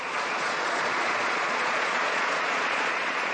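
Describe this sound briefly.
Audience applauding.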